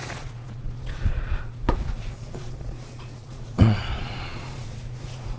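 Handling and movement noise: soft rustling with two short knocks, about two and four seconds in, as a person moves about and sits down at a desk, over a steady low hum.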